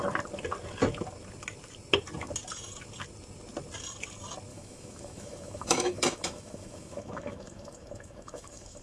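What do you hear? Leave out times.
Soup boiling in a large stainless steel stockpot, bubbling steadily.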